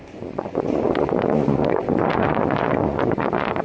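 Wind blowing across a phone's microphone: a steady rush with frequent crackles, after a brief lull at the start.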